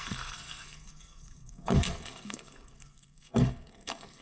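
Two hard, sharp whacks about a second and a half apart, each followed by a lighter knock, with a faint hiss in the first second.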